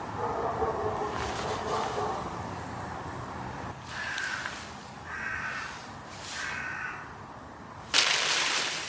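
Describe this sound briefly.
Crows cawing several times in short runs of two or three caws.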